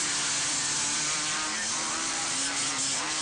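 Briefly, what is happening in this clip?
Several three-wheeled ATCs racing together, their engines revving, each rising and falling in pitch over the others.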